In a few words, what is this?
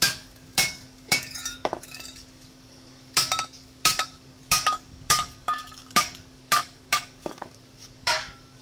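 hammer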